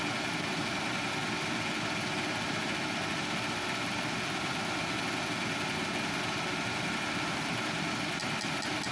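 Steady background hum with faint steady tones running through it, and a quick run of faint ticks in the last second.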